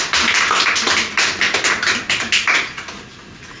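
A small audience clapping, a dense patter of hand claps that dies away about three seconds in.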